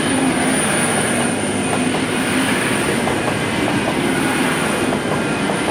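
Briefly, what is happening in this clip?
V/Line Vlocity diesel multiple unit running express through the station at speed. A high whine rises as it approaches.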